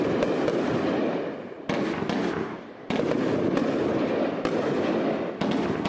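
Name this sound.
firework cake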